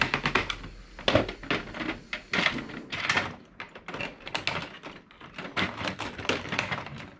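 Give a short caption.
Pliers prying and snapping chips and components off a VCR circuit board: a dense, irregular run of sharp clicks and cracks of metal on plastic and board.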